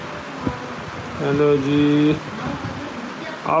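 A man's voice holding one steady hummed note for about a second, dipping slightly in pitch partway through, before he starts speaking near the end.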